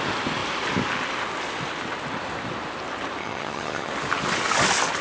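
Car tyres hissing on a wet, slushy road, fading slowly as the car drives away. About four and a half seconds in comes a louder rush with a few sharp crackling clicks.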